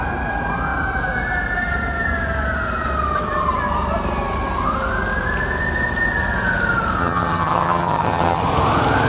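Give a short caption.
Emergency vehicle siren wailing.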